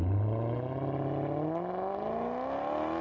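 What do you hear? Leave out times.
Maserati Ghibli S twin-turbo V6 engine and exhaust revving and accelerating hard.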